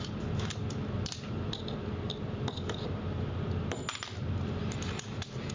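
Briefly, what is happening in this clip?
A small Phillips screwdriver clicks as a screw is backed out of a laptop's metal chassis. Light clicks and rattles follow as the DC power jack and its cable are lifted out, all over a steady low hum.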